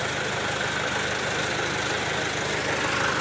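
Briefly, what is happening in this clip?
Flatbed tow truck's engine idling steadily, a low even drone.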